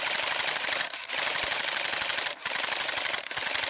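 Black Ops Cottonmouth AK-74 battery-powered airsoft gun firing on full auto: a fast, loud rattle of shots in four long bursts with short breaks between them.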